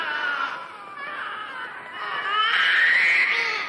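A baby crying in long wails: one falling away early, a shorter cry about a second in, then a longer cry that rises and falls toward the end.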